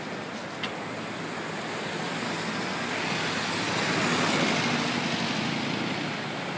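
City street traffic: cars and a truck driving past, a steady rush with engine hum that swells about halfway through and then eases.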